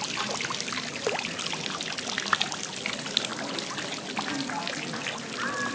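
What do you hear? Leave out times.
Water from a small fountain's jets falling and splashing into its basin: a steady trickle and patter of droplets.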